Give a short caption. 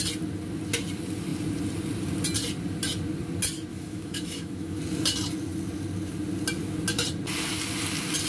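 Lettuce sizzling as it is stir-fried in a stainless steel wok, with a metal spatula scraping and clicking against the wok again and again.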